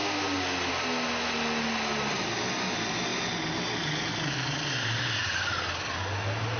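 Modified John Deere 7520 diesel pulling tractor at full power pulling a sled, with a high turbo whine over the engine. Its pitch falls near the end as the engine loads down under the sled.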